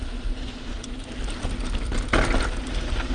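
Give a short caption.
Mountain bike rolling down a dirt singletrack: steady rumble of tyres and wind on the camera microphone, with several sharp clatters as the bike rattles over bumps.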